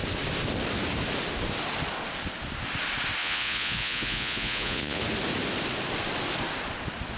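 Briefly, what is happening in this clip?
Rough sea surf on a shingle beach, with wind buffeting the microphone as a low rumble.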